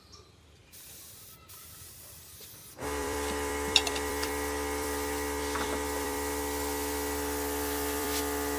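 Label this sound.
air compressor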